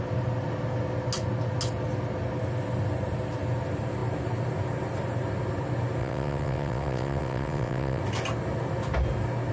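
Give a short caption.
Frying pan and kitchenware being handled on the stove: a few scattered knocks and clatters.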